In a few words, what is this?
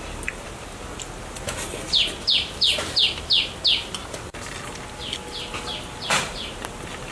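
bird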